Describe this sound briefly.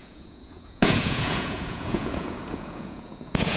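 A seven-shot consumer firework cake firing shells.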